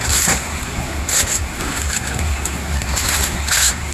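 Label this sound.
aluminium foil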